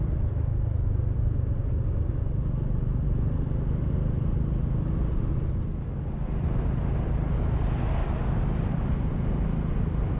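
Motorcycle engine running steadily at road speed, with wind and tyre noise. About seven seconds in, a louder rush of hiss swells and then eases.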